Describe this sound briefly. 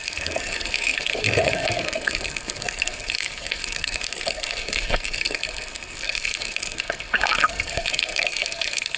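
Water sloshing and gurgling around a camera held just under the surface while snorkeling, with irregular louder swells.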